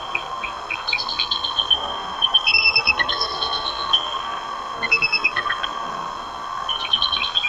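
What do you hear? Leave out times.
Bald eagles calling to each other.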